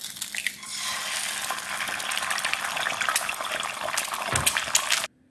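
An egg frying in hot oil in a nonstick pan: the sizzling and spattering starts abruptly about half a second in and carries on as a dense crackle, with one dull knock near the end, then cuts off suddenly.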